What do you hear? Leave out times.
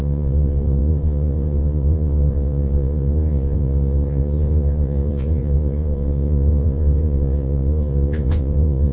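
Steady low rumble of a moving passenger train heard from inside the carriage, with a constant hum and a few brief clicks along the way.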